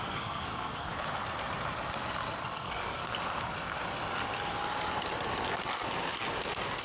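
LGB garden-scale model train running along outdoor track: a steady hiss with a faint, slightly rising whine about halfway through. Sharp clicks and ticks grow more frequent in the second half.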